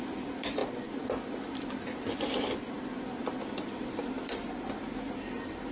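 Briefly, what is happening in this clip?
Side cutters snipping the excess leads of freshly soldered components on a circuit board.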